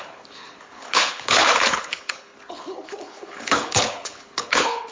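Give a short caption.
Skateboard on a concrete floor during kickflip attempts: short runs of wheels rolling, broken by about a dozen sharp clacks and slaps as the tail pops and the deck and wheels hit the concrete.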